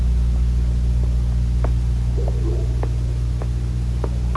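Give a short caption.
Cave ambience: a low, steady hum.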